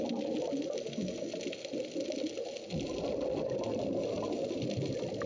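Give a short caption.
Muffled underwater sound picked up through a camera's waterproof housing.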